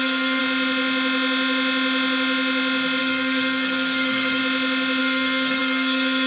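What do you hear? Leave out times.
Spindle motor of a homemade CNC milling machine running free at constant speed, a steady whine. The cutter is spinning clear of the brass workpiece, not yet cutting.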